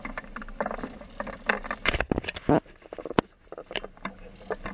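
Sportfishing boat under way at sea: a steady low engine rumble and water rushing along the hull, with a run of sharp knocks and rattles that are loudest a little past halfway.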